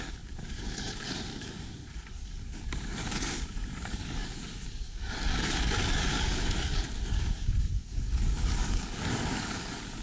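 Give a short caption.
Skis carving down a groomed piste in a run of regular turns.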